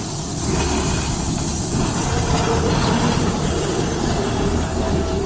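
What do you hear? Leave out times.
Shay geared steam locomotive rolling slowly past, with a steady hiss of steam over the low rumble of its running gear.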